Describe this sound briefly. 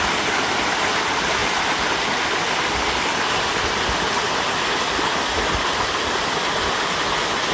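A rocky woodland brook rushing and splashing down small cascades between boulders, a steady rush of water.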